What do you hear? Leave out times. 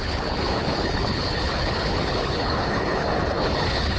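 Boeing Stearman biplane's radial engine and the rush of wind in the open cockpit during final approach and landing.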